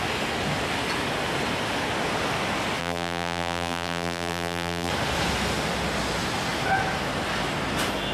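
Steady hiss of falling rain, with a brief faint high chirp about six and a half seconds in.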